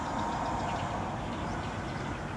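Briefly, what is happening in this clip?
Steady low outdoor rumble throughout, with faint scattered ticks.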